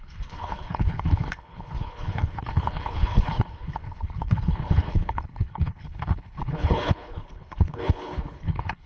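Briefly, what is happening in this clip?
A train coming through a railway tunnel.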